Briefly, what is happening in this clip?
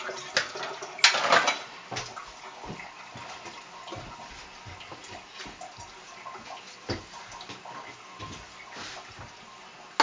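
Kitchen clatter: scattered light clinks and knocks.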